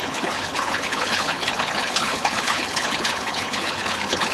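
Water pouring steadily from a one-gallon plastic jug into a plastic storage tote.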